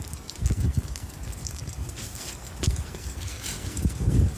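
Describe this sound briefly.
Wind rumbling unevenly on the microphone, with scattered irregular ticks and clicks throughout.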